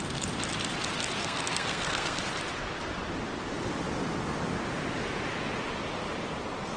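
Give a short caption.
Surf washing on a beach with wind, a steady rushing noise.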